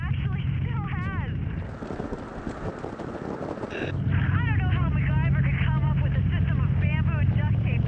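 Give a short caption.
Muffled talking over the steady low drone of an open ultralight aircraft in flight.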